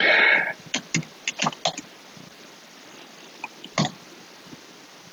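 Computer keyboard keystrokes: a quick run of about five clicks after a brief soft noise, then one more click about three and a half seconds in.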